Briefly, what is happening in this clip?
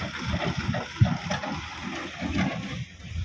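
Sonalika DI 35 diesel tractor running as it pulls a tipping trailer over rough ground, with an uneven rumble and crackle.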